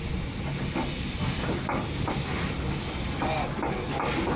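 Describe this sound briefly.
Wood-fired narrow-gauge steam locomotive hissing steam over a steady low rumble.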